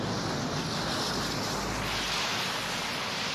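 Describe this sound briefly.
Aircraft landing on the airstrip.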